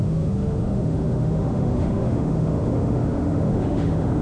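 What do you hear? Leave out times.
Boeing B-17 Flying Fortress's four Wright R-1820 Cyclone radial engines droning steadily as the bomber approaches head-on with its gear down.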